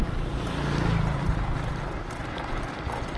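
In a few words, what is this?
vehicle engine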